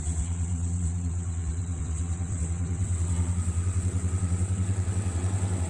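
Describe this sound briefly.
Queensland Rail diesel locomotive 2903 approaching and passing close by.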